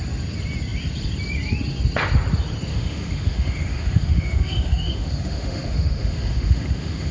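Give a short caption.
Dawn chorus of many small birds chirping over a steady, rapidly pulsing insect trill, with a low rumble underneath.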